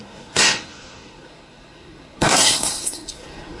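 Glass breaking in a film soundtrack: a single sharp knock about half a second in, then near the middle a loud shattering crash with a ringing tail that dies away over about a second.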